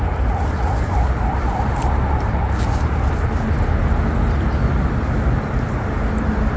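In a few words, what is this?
siren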